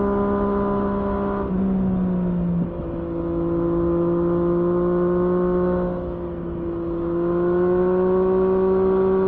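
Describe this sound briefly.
Triumph Street Triple S inline three-cylinder engine through an SC-Project SC1-R slip-on exhaust with its dB-killer fitted, heard while riding.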